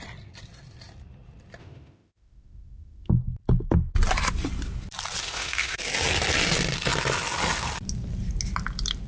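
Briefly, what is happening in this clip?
Plastic film rustling and crinkling in two long stretches, with a few sharp clicks from a small plastic bowl being handled in between.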